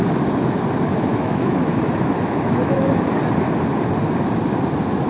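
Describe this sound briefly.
Floodwater rushing and churning over a submerged road bridge.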